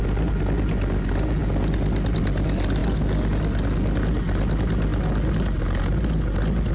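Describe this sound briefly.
Built 400-cubic-inch small-block Chevy V8 on a custom trike, running loud and steady through open headers.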